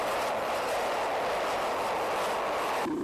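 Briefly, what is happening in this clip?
Gas-fired Devil Forge melting furnace running at full heat, its burner making a steady rushing roar while brass melts in the crucible.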